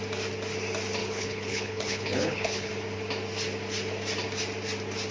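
Hand trigger spray bottle squirting degreaser onto a cast-iron machine base in short, repeated hissing squirts, over a steady low hum.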